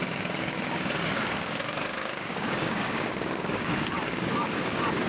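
Steady, loud engine noise with rapid pulsing, with voices mixed in.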